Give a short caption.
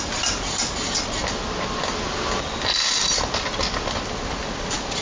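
A utensil stirring a thick custard-like mixture in an enamel saucepan.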